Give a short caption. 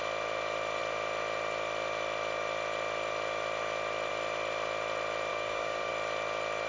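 Milwaukee M12 cordless compact inflator running steadily with a constant mechanical drone, its compressor pumping air into a tire that is still well below the 12 PSI set point.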